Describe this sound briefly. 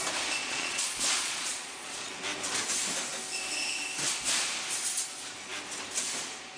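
Pneumatic wire mesh welding machine running, spot-welding ribbed steel bars into mesh: a continuous clatter of knocks and metal clanks from the welding strokes.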